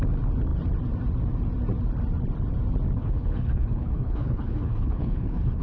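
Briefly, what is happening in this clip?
Steady low rumble of a car on the move, road and engine noise.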